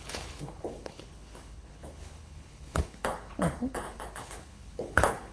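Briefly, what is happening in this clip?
Table tennis balls clicking off a bat and bouncing on the table in solo serve practice, as a series of sharp, irregularly spaced clicks.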